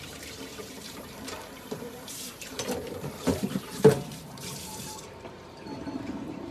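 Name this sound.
water tap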